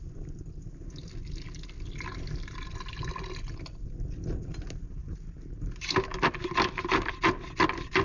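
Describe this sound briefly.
Cooking over a wood fire: a liquid sound.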